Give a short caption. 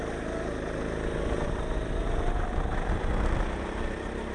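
Go-kart engine running hard on track, its pitch rising and falling as the kart accelerates and slows for corners, over a heavy low rumble.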